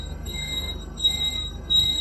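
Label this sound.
warning buzzer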